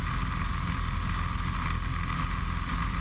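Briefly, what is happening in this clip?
Kitfox Series 5 light aircraft's engine and propeller running steadily in flight, heard from inside the cockpit as a loud, unchanging drone.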